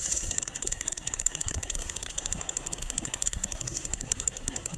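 Steady rumbling wind and water noise on the microphone, with a fast, even ticking running through it.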